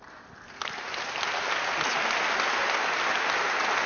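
Audience applauding, starting about a second in and building to a steady level.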